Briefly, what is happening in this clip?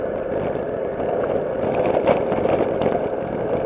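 Aprilia SportCity scooter running at a steady road speed, its engine drone mixed with road noise as picked up by a dashcam.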